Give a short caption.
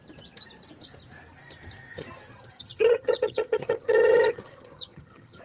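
Newly hatched chicks peeping.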